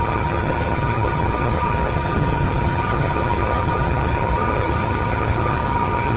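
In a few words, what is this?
wind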